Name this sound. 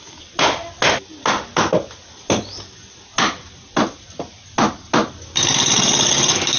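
power tool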